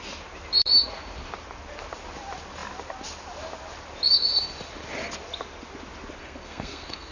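Gundog whistle: short, loud blasts at one high, unchanging pitch about half a second in and again around four seconds in, then a quieter, longer steady blast near the end. These are handler's whistle signals directing a retriever that is searching for game.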